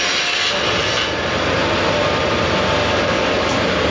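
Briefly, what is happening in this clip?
Table saw running with its blade cutting through a wooden drum shell as the shell is rolled around on a roller jig, cutting a ring off it. It is one continuous loud cut whose tone shifts a few times as the shell turns.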